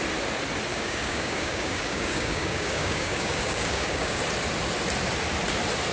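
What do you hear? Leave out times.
Steady rushing of a river and waterfall.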